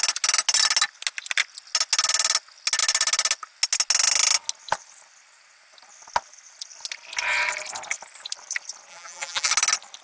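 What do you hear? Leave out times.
Pneumatic air hammer in about a dozen short bursts of rapid metallic rattling against a hydraulic puller, driving at an axle rusted solid into its wheel hub.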